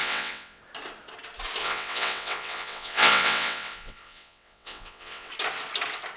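Coin pusher machine: metal coins clattering as they spill off the pusher shelf into the tray. It comes in several bursts, the loudest about two and a half seconds in.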